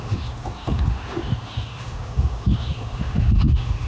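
A puppy scuffling on grass and tugging at a cloth toy: irregular soft thuds and rustles over a low wind rumble, busier near the end.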